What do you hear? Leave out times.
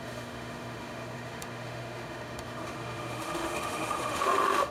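Millrite milling machine running as a drill press, a center drill cutting holes in 1/8-inch steel angle iron.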